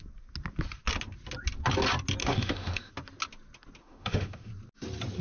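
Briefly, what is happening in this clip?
Clatter and repeated knocks of a metal pot being put into a refrigerator, with the fridge door being handled.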